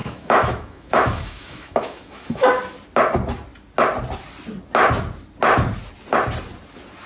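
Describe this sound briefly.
Kitchen knife chopping through a rolled-up sheet of thin dough and striking the tabletop beneath.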